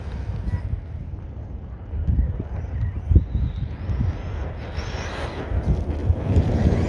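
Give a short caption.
Arrma Outcast 6S electric RC monster truck being driven hard on gravel and wet tarmac: its brushless motor whines up and down as it accelerates and slows, with tyre noise.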